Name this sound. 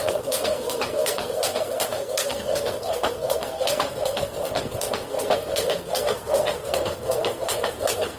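skipping rope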